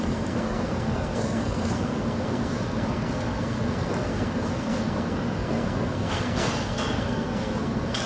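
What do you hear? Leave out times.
Restaurant kitchen ambience: a steady mechanical hum.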